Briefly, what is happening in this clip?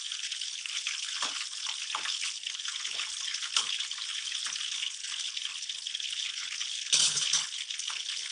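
Tulingan (frigate tuna) deep-frying in hot oil in a wok: a steady sizzle with scattered pops and crackles, and a few louder sudden spatters.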